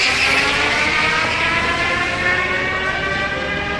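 Tesla electric drive unit of a race car whining under full acceleration, the whine with its overtones climbing steadily in pitch and slowly fading as the car pulls away.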